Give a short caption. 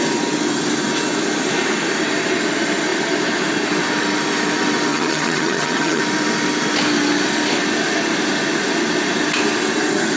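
Steady hum of an Adira upstroking hydraulic press brake's pump running.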